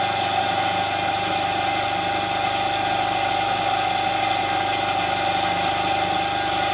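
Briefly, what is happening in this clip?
A three-phase induction motor (1100 W, 1400 rpm) runs on single-phase 220 V through a 60 µF run capacitor, with no start capacitor.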